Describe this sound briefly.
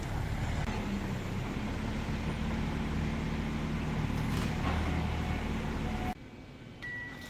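A Clark forklift's engine running.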